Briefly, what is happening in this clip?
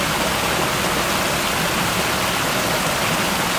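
Water of a small stepped cascade tumbling over rock ledges and splashing down through the rocks below: a steady, even rush with no breaks.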